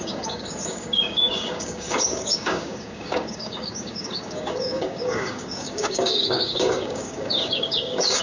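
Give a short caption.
Birds chirping on and off, with scattered knocks and clunks as a car's front wing panel is handled and manoeuvred into place.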